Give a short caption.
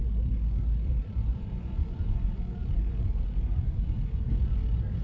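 Wind buffeting the microphone of a camera riding on a moving bicycle: a loud, uneven low rumble.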